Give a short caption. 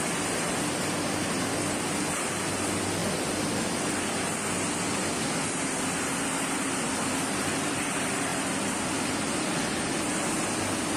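Loud, steady rushing machinery noise from an ERW steel tube mill plant running, with no strikes, rhythm or changes.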